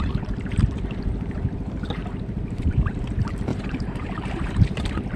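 Steady low rumble of wind and water around a small boat at sea.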